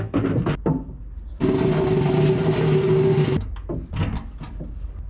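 A metal loading ramp being manhandled: a few knocks, then a loud grinding scrape for about two seconds as it drags against the truck's deck, stopping suddenly, followed by more short knocks.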